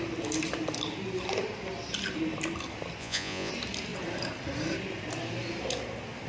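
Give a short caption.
A person chewing a mouthful of rice and chicken curry, with scattered short clicks, while fingers mix rice and curry on a metal plate.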